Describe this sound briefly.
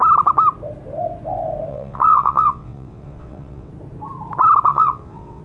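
Zebra doves (perkutut) cooing in bursts of rapid staccato notes. The first few bursts are long trills.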